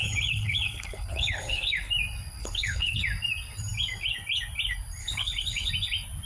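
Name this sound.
bird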